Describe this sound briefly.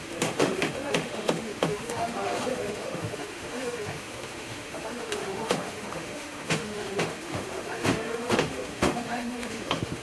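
Large knife chopping and cutting through a rohu fish on a wooden log chopping block: sharp, irregular knocks of the blade into the wood, over indistinct voices.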